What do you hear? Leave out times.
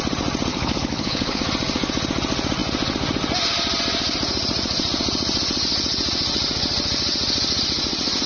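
Home-built circular sawmill ripping a large sengon (albizia) beam lengthwise: the big blade runs steadily through the wood. The sound switches abruptly a few times between a heavier low drone and a higher hissing whine.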